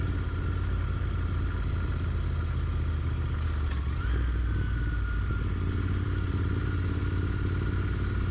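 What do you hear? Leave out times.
Motorcycle engine running at low, steady revs, heard from on the bike while riding slowly.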